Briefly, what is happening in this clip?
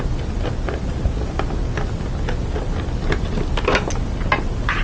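Light clicks and taps of a screwdriver working on plastic facemask clips of a football helmet.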